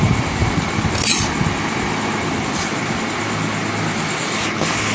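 A spoon spreading and levelling cooked rice in an aluminium pot: soft uneven rustle, with a sharp clink against the pot about a second in and a couple of fainter ones later, over a steady low background hum.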